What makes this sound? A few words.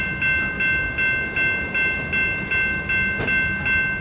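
crossing bell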